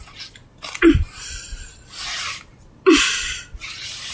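A person making breathy vocal noises rather than words: two short cries that fall in pitch, each followed by a long hissing rush of breath, with softer huffs between.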